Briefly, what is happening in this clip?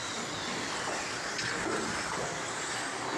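1/10-scale radio-controlled off-road trucks racing.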